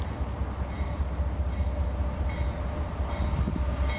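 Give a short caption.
Diesel freight locomotive horns blowing long crossing blasts several times.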